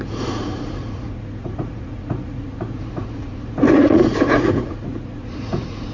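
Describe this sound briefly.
Hands handling small objects at a workbench.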